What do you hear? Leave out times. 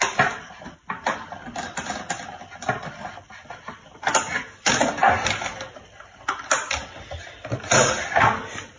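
Irregular clicks, knocks and rattles of a plastic bulkhead light fitting and its 2D fluorescent lamp being handled.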